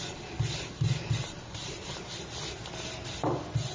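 Wooden rolling pin rolling pizza dough thin on a stone countertop: back-and-forth rubbing strokes, two or three a second, with a few soft knocks of the pin.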